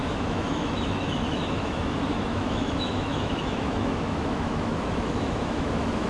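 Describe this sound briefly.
Steady rushing noise with a low hum on a shinkansen station platform, where a train is standing.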